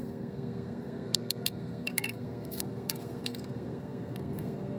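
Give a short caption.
Thin wooden sticks being split on a small kindling splitter.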